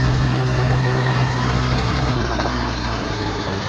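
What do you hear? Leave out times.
Komatsu WA100M compact wheel loader's diesel engine running under load while it digs and lifts sand, its pitch stepping up and down several times as the engine speed changes.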